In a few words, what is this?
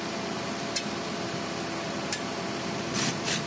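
impact wrench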